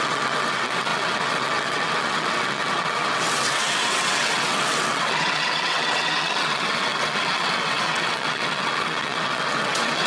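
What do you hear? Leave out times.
The diesel engine of a forestry machine with a hydraulic crane runs steadily, with a steady whine over the drone.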